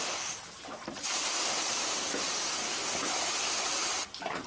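Garden-hose spray nozzle spraying water over a freshly scaled flounder on a cutting board, rinsing away the loose scales. A steady hiss that breaks off briefly a little over half a second in, resumes, and stops about four seconds in.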